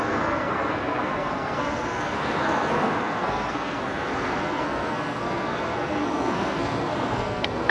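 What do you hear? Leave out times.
Steady rolling rumble of a Segway Ninebot Max G2 electric kick scooter riding along the trail, its tyres on the path mixed with wind on the microphone.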